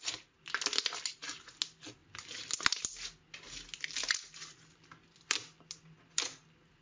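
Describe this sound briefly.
Hands squeezing, poking and stretching a large lump of glitter slime: sharp, wet, sticky pops and clicks as fingers press in and pull free.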